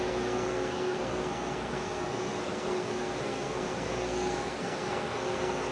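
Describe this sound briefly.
RENFE class 269 electric locomotive hauling a passenger train as it approaches, running with a steady hum and a few held tones over an even rumble, with no sudden change.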